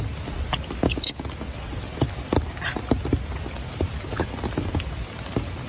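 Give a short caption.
Steady rain falling on leaves and ground, with scattered irregular drips and ticks.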